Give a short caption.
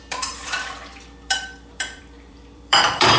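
Cookware clattering as a small pan is handled and set down: a string of sharp clanks and knocks, some ringing briefly.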